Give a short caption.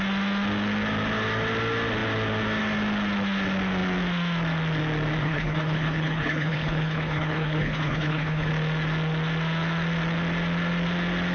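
Ministock race car's engine at racing speed, heard from inside the car. The revs swell and fall back a few times.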